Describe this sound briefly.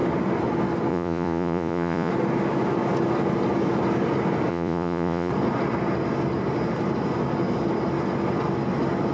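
Semi-truck cruising at highway speed, heard inside the cab: a steady diesel engine drone with a constant hum, mixed with tyre and road noise.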